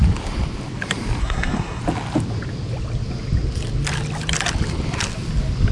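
Wind buffeting the microphone and choppy water lapping against a small boat's hull, with scattered light knocks and clicks.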